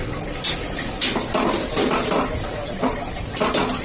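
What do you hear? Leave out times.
Irregular light clinks and knocks of steel shelf-frame tubes and fittings being handled and fitted together.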